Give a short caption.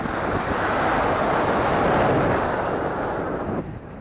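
Wind rushing and buffeting over the camera microphone of a paraglider in flight.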